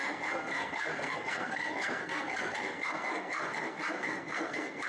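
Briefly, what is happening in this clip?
A hand tool working a steel pipe clamped in a pipe vise, making a steady, rhythmic metal-on-metal rasping.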